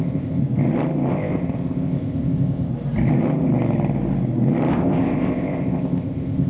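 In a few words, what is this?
car engine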